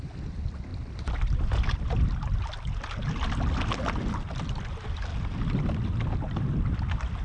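Wind buffeting the microphone in a steady low rumble, with small lake waves lapping and splashing irregularly against shoreline rocks.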